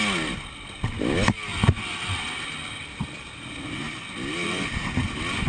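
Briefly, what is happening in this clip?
KTM enduro motorcycle engine revved in short throttle blips, its note rising and falling as the bike is worked over stacked tyres at low speed. Sharp knocks of the bike striking the tyres.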